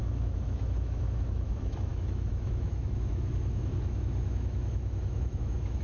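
Semi truck's diesel engine and road noise heard inside the cab at highway speed: a loud, steady low rumble.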